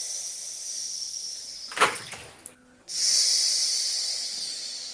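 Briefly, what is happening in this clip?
A woman snoring in her sleep.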